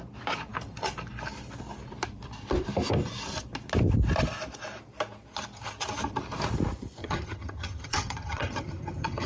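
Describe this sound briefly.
Irregular plastic clicks, taps and knocks of a Bodum electric coffee grinder's housing and parts being handled and fitted together with a screwdriver, with a few duller thumps.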